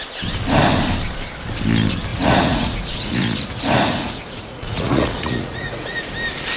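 Cape buffalo chewing grass at close range: a series of low, coarse chews, irregularly spaced about twice a second, for about five seconds. After that a bird calls in short repeated arching notes, about three a second.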